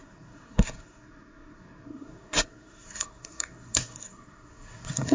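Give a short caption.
Trading cards being handled: scattered small clicks and taps as cards are picked up and set down.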